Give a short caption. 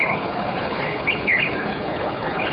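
Red-vented bulbuls chirping.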